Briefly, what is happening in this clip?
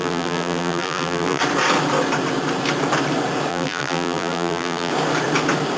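VCR tape transport running with a steady whir, with a series of mechanical clicks and clunks as it loads the tape and starts to play.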